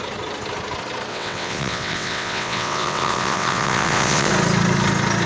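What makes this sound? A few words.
tractor engine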